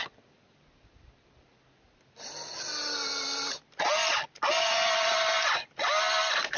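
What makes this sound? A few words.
RC excavator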